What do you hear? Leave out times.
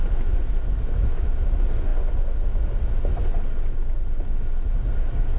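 Jeep driving on an off-road trail: a steady low rumble of engine and road noise.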